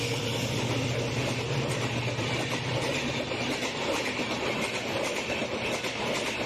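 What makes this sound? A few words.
passing train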